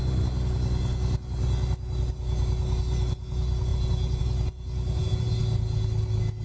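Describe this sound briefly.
A SOCATA TB-20's six-cylinder Lycoming engine and propeller running, heard from inside the cabin as a loud, steady drone.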